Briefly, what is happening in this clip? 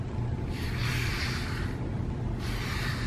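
Wire slicker brush raking through a cat's thick fur.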